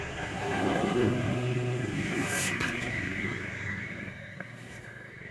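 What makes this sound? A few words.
vehicle engine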